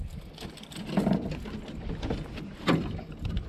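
Knocks and clatter as a small smallmouth bass is brought into an aluminum boat on a rod, with the sharpest, loudest knock about two and a half seconds in.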